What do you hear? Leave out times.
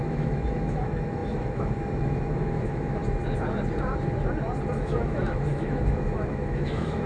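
Electric rack-railway train of the Gornergratbahn, Abt rack system, running downhill, heard from inside the cab: a steady drone from motors and running gear, with a constant whine and scattered light clicks from the track.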